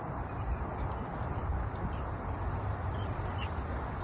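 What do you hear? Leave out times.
Birds chirping in the background, short high calls now and then, over a steady low rumble.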